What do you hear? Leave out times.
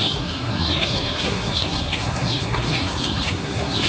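Many quick, high-pitched animal chirps, coming thick and fast over a faint steady low hum.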